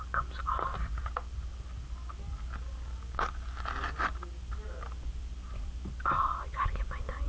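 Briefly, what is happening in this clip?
Cardboard-and-plastic blister packaging being peeled and pulled apart by hand: crinkling, scraping and a few sharp clicks.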